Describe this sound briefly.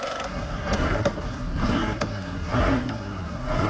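Volvo Penta marine inboard engine running steadily at idle, heard close up in the open engine compartment.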